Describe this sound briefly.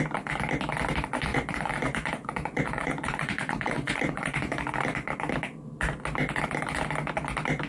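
Fast, continuous typing on a KBD67 Lite R1 mechanical keyboard with H1 switches, SA profile keycaps, a PE foam mod and case foam: dense keystroke clacks that sound like a ping pong ball.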